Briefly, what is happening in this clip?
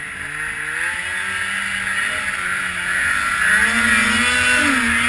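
Snowmobile engine revving hard through deep powder, its pitch climbing and dropping as the throttle is worked.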